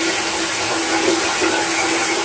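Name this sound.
shower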